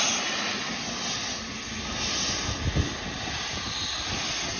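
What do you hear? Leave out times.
Narrow-gauge saddle-tank steam locomotive No.1 'Talyllyn' hissing steam.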